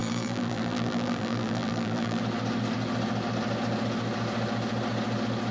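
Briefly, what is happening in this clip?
Band saw running steadily with a constant motor hum.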